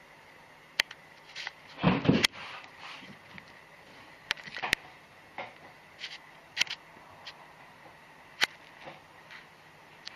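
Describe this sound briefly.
Scattered light clicks and taps at irregular intervals.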